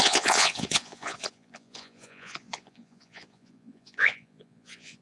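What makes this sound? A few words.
card pack wrapper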